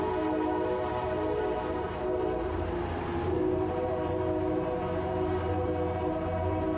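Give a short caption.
Brookville BL36PH diesel-electric locomotive and its bilevel coaches passing close by, the engine running with a steady low hum.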